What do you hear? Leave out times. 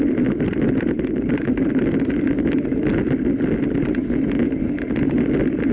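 Bicycle being ridden over rough ground: a steady rumble of tyres and wind, with frequent small rattles and knocks from the bike.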